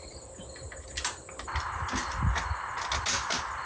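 Light metallic clicks of a lever-action rifle being handled and loaded with .357 Magnum cartridges. A few faint clicks come about a second in and two sharper clicks a little after three seconds.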